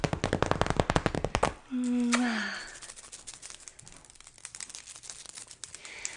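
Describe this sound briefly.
Long claw-shaped nail covers scratching and tapping very fast close to the microphone.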